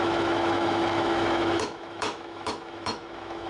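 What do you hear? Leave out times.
Ball-peen hammer striking a red-hot wrought-iron bar on an anvil, bending it to shape.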